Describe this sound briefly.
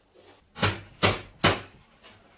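Cardboard packing being worked off a mountain bike's front fork: scraping and handling noises.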